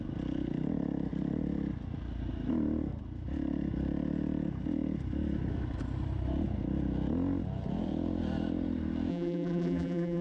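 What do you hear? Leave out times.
KTM four-stroke motorcycle engine running as the bike is ridden, the throttle opening and closing again and again, with scattered knocks and clatter.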